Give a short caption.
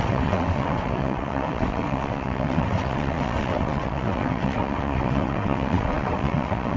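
Train running along the track: a steady, even rumble and rattle that neither builds nor fades, with a few faint clicks.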